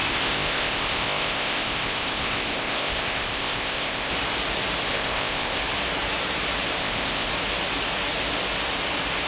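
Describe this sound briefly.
Shiraito Falls' many thin cascades and the shallow rocky stream below them rushing: a steady, unbroken water sound with no change in level.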